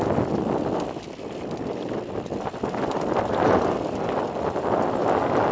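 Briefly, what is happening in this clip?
Bicycle descending a rocky dirt trail: continuous rough crunching and rattling of tyres over gravel and stones, full of small irregular knocks.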